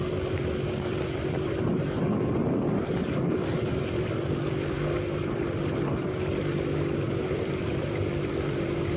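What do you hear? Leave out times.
Small fishing boat's motor running at one steady pitch while the boat moves along.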